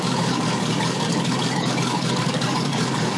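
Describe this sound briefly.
Sterndrive engine of a 2002 Four Winns 248 Vista cruiser running steadily on a garden hose with the drive in gear on the trailer. The stainless propeller spins in the air and throws off water.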